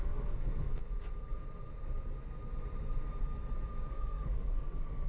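Electric drive whine from the Ripperton Mira's brushless hub motors and controllers while driving, one steady high tone over low road rumble inside the cabin. The tone creeps up slightly in the first second and eases a little near the end, and there is a single click about a second in.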